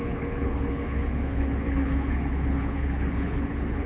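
Steady low drone of a car ferry's engines and machinery, heard inside the passenger cabin while under way, with a few even hums that hold one pitch throughout.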